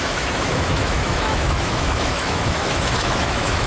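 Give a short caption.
Steady rushing and splashing of deep floodwater on a street as cars push through it, with a low rumble underneath.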